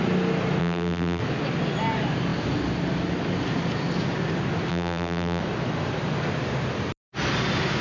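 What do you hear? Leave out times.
Steady road traffic noise with indistinct background voices.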